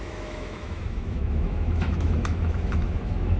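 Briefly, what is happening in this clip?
Scania K230UB city bus's five-cylinder diesel engine idling quietly.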